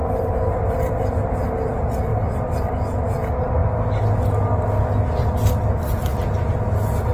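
Footsteps scuff through dry leaves and grass from about five and a half seconds in, over a steady low hum.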